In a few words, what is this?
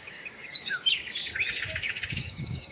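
birds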